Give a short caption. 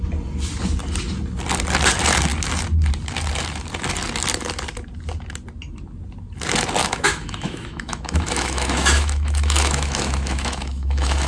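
Packaging for new clothes crinkling and being torn open by hand, in irregular bursts with short pauses between them.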